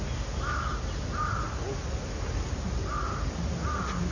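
A crow cawing in pairs of short, harsh caws: two caws about a second in, a pause, then two more near the end, over a steady low background rumble.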